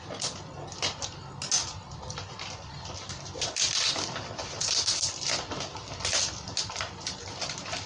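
Plastic packaging wrap crinkling and rustling as it is pulled and torn open by hand, in irregular bursts that are loudest from about three and a half to six and a half seconds in.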